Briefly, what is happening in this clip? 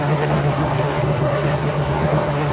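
Packard 99319 single-speed 1/5 hp electric motor spinning a 20-inch four-blade, 27° pitch propeller at about 1050 rpm: a steady hum over an even whoosh of moving air.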